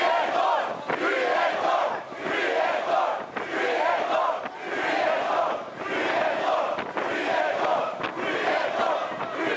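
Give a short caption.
Large concert crowd of thrash metal fans chanting and shouting together.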